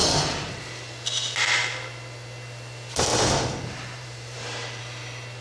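A hand slapping paper notes onto a flat surface: three loud thuds about a second and a half apart, each ringing out briefly, with a softer knock just before the second. A steady low hum runs underneath.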